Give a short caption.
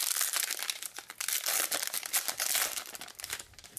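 Foil wrapper of a trading-card pack being torn open and crinkled in the hands.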